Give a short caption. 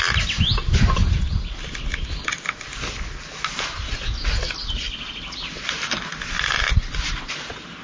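Wild birds singing in repeated warbling phrases, over many scattered sharp clicks and cracks.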